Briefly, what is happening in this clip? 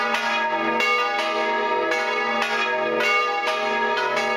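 Full peal of three swinging church bells tuned D♯, G♯ and B, heard up close in the belfry. The bells were cast in 1508, 1925 and 1952. Their clapper strikes overlap continuously, each stroke leaving a sustained ringing hum.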